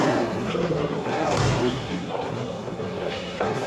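Three sharp knocks in a pool hall: one about a quarter second in, a heavier thud about one and a half seconds in, and a lighter knock near the end, over background voices.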